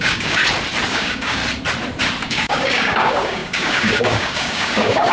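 Steel trowel scraping and spreading wet concrete in irregular strokes. A short gliding cry is heard near the end.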